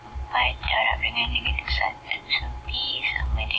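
Soft, half-whispered speech: a person muttering under their breath.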